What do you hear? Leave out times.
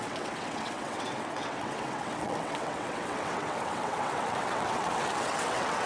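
Wind rushing over the microphone of a camera held by a rider cycling along a street, with road traffic around.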